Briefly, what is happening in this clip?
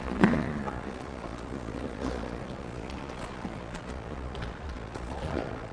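Soccer balls being kicked and bouncing on a hardwood gymnasium floor: scattered sharp thumps.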